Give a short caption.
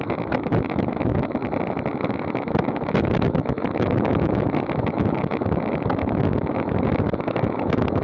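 Wind buffeting an action camera's microphone while riding a paved path, with the rumble of tyres rolling and many small clicks and rattles over bumps.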